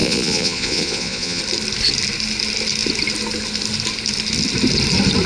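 Scuba diver breathing through a regulator, heard underwater. Exhaled bubbles rumble out at the start and again about four seconds in. A faint steady low hum runs in between, while he breathes in.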